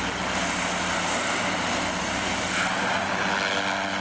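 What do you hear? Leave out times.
Zeppelin NT airship's piston engines and propellers running steadily as the airship hovers low on its landing approach.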